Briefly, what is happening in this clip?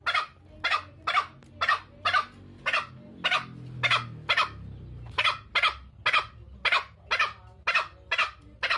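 Green junglefowl calls used as a hunting lure.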